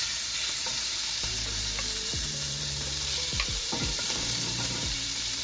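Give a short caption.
Raw shrimp sizzling as they are slid one by one into hot olive oil in a frying pan for shallow frying, a steady hiss with small taps of a wooden spoon.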